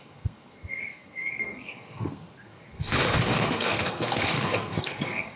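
Plastic bag of packet coleslaw crinkling and rustling as the salad is tipped out of it, starting about three seconds in and lasting a couple of seconds.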